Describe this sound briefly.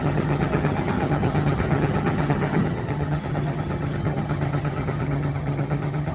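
Diesel engine of a self-loading concrete mixer running with a steady pulsing beat as the machine backs slowly down loading ramps.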